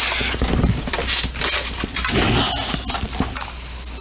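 Plastic wrapping crinkling and cardboard card boxes being handled. The loudest part is a burst of crinkling at the start, followed by scattered rustles and light knocks that die down toward the end.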